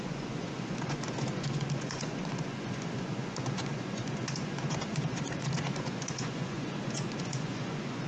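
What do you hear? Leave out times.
Typing on a computer keyboard: faint keystrokes at an irregular pace.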